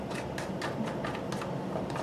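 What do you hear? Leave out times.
Small plastic measuring spoon tapping and scraping against a plastic food container while scooping grated lemon zest.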